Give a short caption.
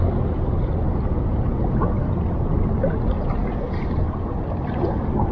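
Steady rush of flowing river water, with small gurgles now and then.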